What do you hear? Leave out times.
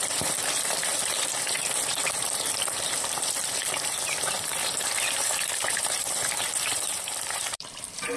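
Rohu fish pieces deep-frying in a large metal kadai, the oil sizzling with a dense hiss, while a metal spatula scrapes and turns them.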